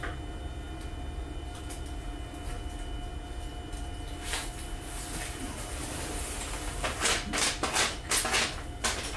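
Masking tape being peeled up off a CNC spoilboard: quiet handling, then a quick run of short ripping tears about six and a half seconds in, over a steady low hum.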